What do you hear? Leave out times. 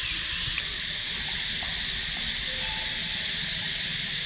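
Steady high-pitched background hiss.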